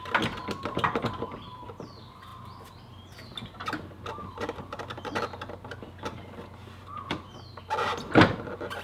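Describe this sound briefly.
Scattered clicks, knocks and rustling as the rear wheel of a Yamaha Zuma 125 scooter is worked loose and slid off its axle by hand. Small birds chirp in the background.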